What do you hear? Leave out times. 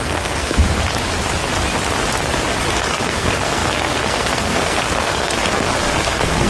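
Steady rain falling on the street and nearby surfaces.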